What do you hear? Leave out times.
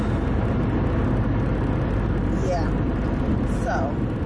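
Steady road and engine noise inside a moving car's cabin at highway speed.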